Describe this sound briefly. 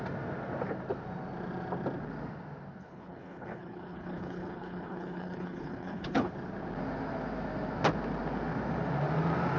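MAN TGS 26.320 truck's six-cylinder diesel engine, heard from the cab, idling.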